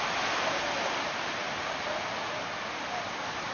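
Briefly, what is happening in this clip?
Surf washing and breaking: a steady rushing of water that swells gently a couple of times.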